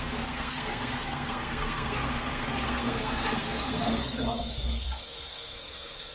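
Toilet flushing: water rushing from the cistern into the bowl. The low rush thins out about five seconds in, leaving a higher hiss.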